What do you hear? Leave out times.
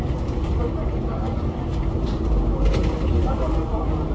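Alexander Dennis Enviro500 MMC double-decker bus, with its Cummins ISL8.9 diesel and Voith DIWA gearbox, heard from inside the bus while it is on the move: a steady low rumble with a steady whine running through most of it.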